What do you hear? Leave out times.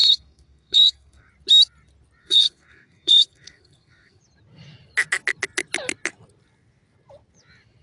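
Francolin (teetar) calling.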